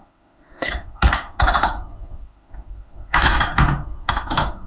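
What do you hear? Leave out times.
Computer keyboard being typed on in quick runs of keystrokes, with a couple of short pauses.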